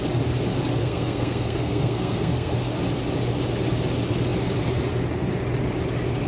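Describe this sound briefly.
Steady hum of a water pump with water running and circulating in a holding tub, unchanging throughout.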